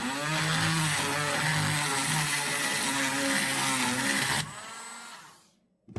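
Small handheld rotary tool with a diamond grinding bit running and grinding the roughened copper tip of a spot-welder electrode, dressing the tip's surface. It runs for about five seconds, is switched off and winds down, and a single click follows near the end.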